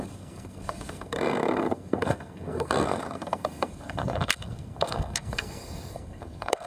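Fishing tackle handled close to the microphone: a spinning reel and line give a rasping burst about one and a half seconds in and another a second later, then scattered sharp clicks and scrapes.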